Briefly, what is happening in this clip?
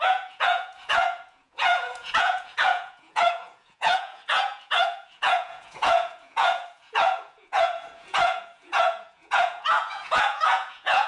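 Cavalier King Charles Spaniel barking at a watermelon.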